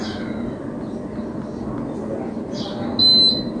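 A split air conditioner's indoor unit gives one short, high beep a little over three seconds in, acknowledging a command from its remote control. Under it runs a faint, steady low background noise.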